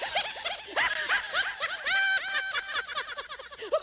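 High-pitched human laughter: a rapid run of short rising-and-falling 'hee' sounds, several a second, with a couple of briefly held squeals about two seconds in.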